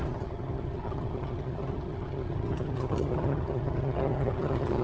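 Ford Bronco Sport creeping along a rutted dirt trail: a low rumble with wind buffeting the microphone, a steady hum under it, and scattered clicks and knocks from the rough ground.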